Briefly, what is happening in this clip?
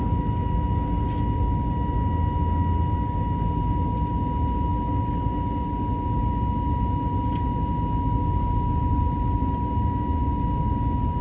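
Airbus A321neo cabin in flight after takeoff.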